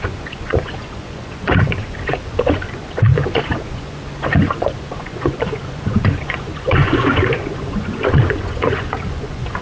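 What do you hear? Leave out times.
Water slapping and knocking irregularly against the hull of a racing powerboat sitting on choppy water, over a low steady hum.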